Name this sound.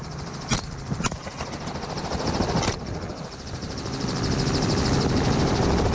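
helicopter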